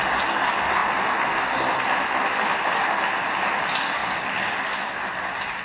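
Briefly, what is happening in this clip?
Concert-hall audience applauding as a performer walks on stage.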